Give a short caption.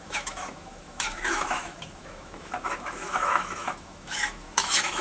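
A metal ladle stirring and scraping thick chickpea masala gravy in an aluminium pot, with irregular sharp clinks and knocks of the ladle against the pot.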